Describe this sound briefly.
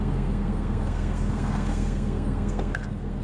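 Car engine idling unevenly, its speed rising and falling, which the owner puts down to a vacuum leak.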